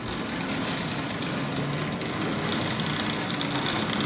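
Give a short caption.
Toy train locomotive running on DC along the track, its motor and wheels giving a steady, low running sound that grows slowly louder as it comes closer.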